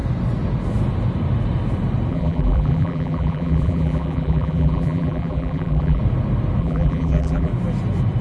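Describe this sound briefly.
Steady low road and engine rumble heard from inside a car's cabin as it drives at speed.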